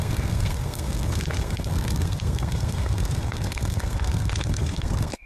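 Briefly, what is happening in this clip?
Campfire crackling with many sharp pops over a low rumble.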